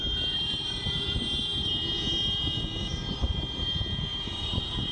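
Wind and road noise recorded from a moving vehicle in traffic, with a steady high-pitched tone running throughout. A voice starts near the end.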